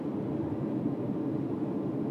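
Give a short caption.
Steady road and engine noise of a car travelling at highway speed, heard inside the cabin.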